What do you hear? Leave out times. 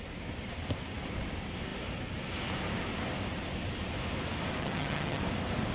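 Steady rush of heavy thunderstorm rain and gusting wind.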